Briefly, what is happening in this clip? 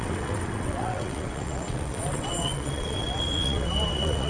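Steady road traffic noise with a low engine hum, and indistinct voices of people nearby.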